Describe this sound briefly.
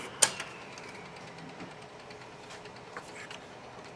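Canon imagePROGRAF PRO-1000 inkjet printer running a print job.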